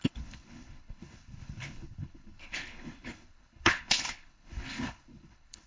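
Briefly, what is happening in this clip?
Plastic Lego bricks clicking and rattling as pieces are handled and pressed onto a model: irregular small clicks and scrapes.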